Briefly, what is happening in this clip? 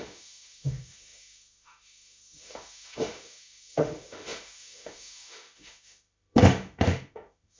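Irregular thunks and knocks of items being pushed and packed into a large cardboard box.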